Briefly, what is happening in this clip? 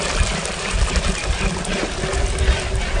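Stock from boiled goat legs poured in a thick stream from a large pot into a steel pot below, a steady splashing pour with a low rumble.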